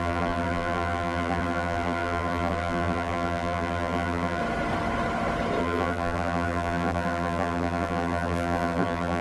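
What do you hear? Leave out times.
Steady machine hum: a low rumble with a few held tones over it.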